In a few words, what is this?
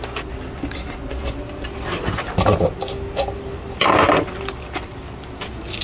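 knife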